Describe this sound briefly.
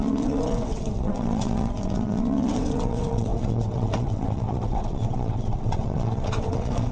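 Honda Civic rally car's engine running hard on a gravel road, heard inside the cabin, its pitch climbing and dropping back as it changes gear. Stones and gravel tick and clatter against the underbody over a steady road rumble.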